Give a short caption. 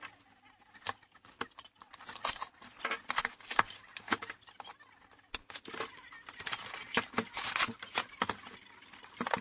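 Unpacking noise: a cardboard box and a hard plastic carry case being handled, with small accessories and a staple pack picked up and set down on a table, giving many irregular clicks, taps and rustles.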